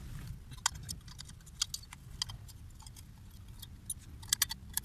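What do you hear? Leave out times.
Small metal clicks and clinks of a mortise door lock's body, latch and springs being handled and worked by hand.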